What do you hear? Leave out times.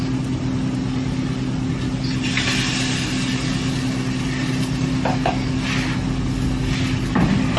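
Cookies deep-frying in a pan of hot oil: a faint sizzle over a steady low hum, with several sharp clinks of a metal fork against the pan and batter bowl.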